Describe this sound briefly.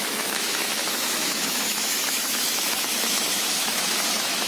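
Steady rain falling, an even hiss that holds without breaks or changes.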